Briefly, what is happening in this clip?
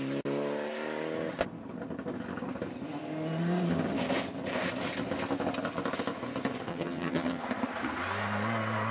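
Rally car engines at full stage speed, revving hard and changing up and down through the gears as the cars pass.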